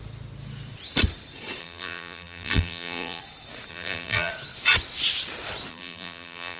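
A digging bar stabbed into dry, stony soil to dig a hole: four sharp strikes at uneven spacing, the loudest in the middle, with a few lighter knocks between. Near the end, softer crumbling and scraping as the loosened soil is scooped out by hand.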